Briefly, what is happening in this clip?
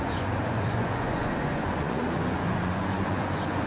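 Steady background rumble of vehicle engines, like distant traffic, with a low hum that shifts in pitch and faint short high chirps now and then.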